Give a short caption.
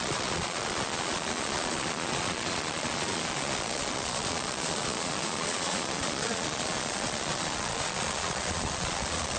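Wind and steady surf on the shore.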